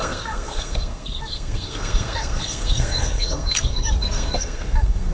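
Wild birds calling by open water: a quick run of short high chirps, about four a second, in the middle, with short lower calls scattered throughout, over wind rumbling on the microphone.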